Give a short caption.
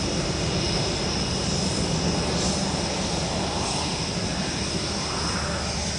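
Jet engines of taxiing fighter aircraft, a steady high whine over a rumble.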